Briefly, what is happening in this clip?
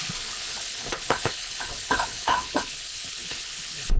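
Wood fire burning in a clay stove under a kettle.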